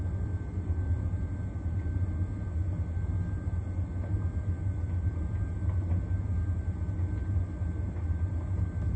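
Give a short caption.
Beko heat pump tumble dryer running on its Cotton Extra Dry programme, the drum tumbling a load of towels.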